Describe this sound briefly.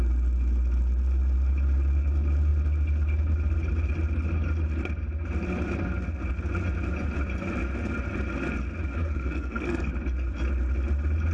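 Polaris RZR 800 side-by-side's twin-cylinder engine running steadily under way, with a heavy low rumble and a steady whine above it, its loudness swelling and easing a little.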